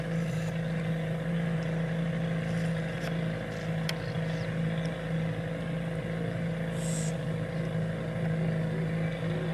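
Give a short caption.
Outboard motor running at a steady speed with a boat under way, a constant drone.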